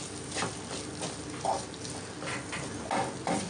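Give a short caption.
A wooden spatula stirs and scrapes a squid and grated-coconut stir-fry around a nonstick frying pan, with irregular scrapes and taps over a steady low sizzle.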